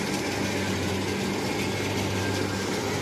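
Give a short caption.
Crawler rice combine harvester's diesel engine running steadily under load while it cuts and threshes rice, a constant low hum under the noise of its working gear.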